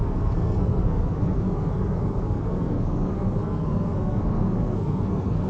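Steady road and engine noise of a car driving on a highway, heard from inside its cabin: an even low rumble with no sudden changes.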